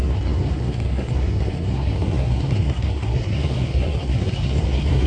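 Corvette engine and exhaust running steadily at low revs, a deep even rumble, with faint voices behind it.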